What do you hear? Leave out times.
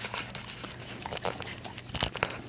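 Dog eating dry kibble out of a basket muzzle: faint, scattered crunches and clicks.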